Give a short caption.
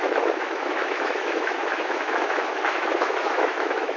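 Bicycle tyres rolling over a gravel track at speed: a steady rolling noise thick with small crackles and rattles.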